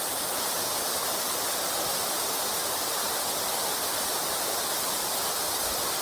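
Small waterfall: water coming out through cracks in the rock from a height and falling, a steady splashing with no let-up.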